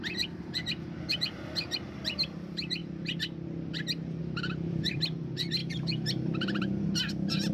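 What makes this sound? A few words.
long-tailed shrike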